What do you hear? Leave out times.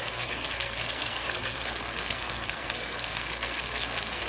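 Chicken curry in a thick coconut-milk sauce simmering in the pan.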